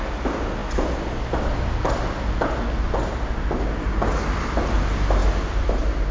S-Bahnhof Sonnenallee, Neukölln, Berlin - station ambience
ambience at S-Bahn station Sonnenallee, Sunday afternoon
(Sony PCM D50, DPA4060)
Berlin, Deutschland, European Union, 26 May 2013